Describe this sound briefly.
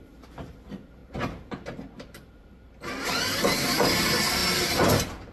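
Cordless drill driving out a Phillips screw from a tanning bed's plastic end cap.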